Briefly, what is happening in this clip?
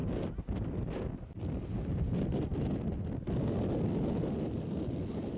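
Rally car engine revving hard as it passes.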